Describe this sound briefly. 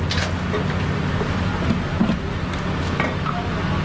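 A steady low rumble of background noise.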